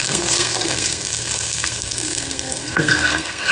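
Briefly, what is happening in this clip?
Scallion pancake sizzling as it fries in oil in a nonstick pan. A wooden spatula scrapes and knocks against the pan as the pancake is turned.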